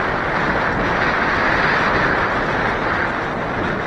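Wind rushing over the onboard camera's microphone of a Skywalker 1900 RC plane in flight: a steady rushing noise with no clear motor tone.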